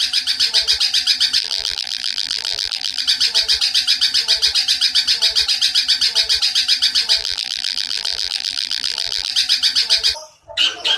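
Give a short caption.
Eurasian tree sparrow's long, rapid, buzzing chatter ('nyerecet'), played as a training track for caged long-tailed shrikes to copy.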